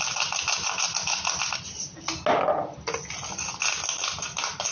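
Hand-twisted salt and pepper grinders crunching in rapid rasping clicks, first the salt mill and then the peppercorn mill. Between the two there is a short break with one sharp knock.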